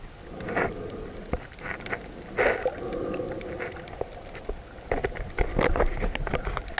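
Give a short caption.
Underwater sound picked up by a camera held below the surface while snorkeling.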